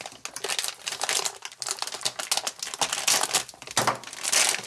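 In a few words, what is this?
plastic bag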